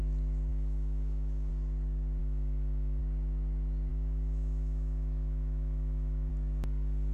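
Low, steady electrical hum with a row of evenly spaced buzzy overtones, unchanging throughout; a single sharp click about six and a half seconds in.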